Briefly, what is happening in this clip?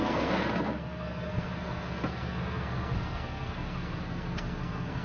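Rollback tow truck's engine idling steadily.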